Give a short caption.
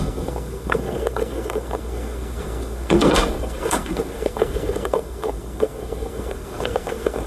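Scattered knocks and thuds of someone moving through the rooms of a house with a handheld camera.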